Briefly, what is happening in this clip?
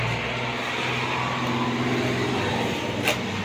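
A motor vehicle passing by.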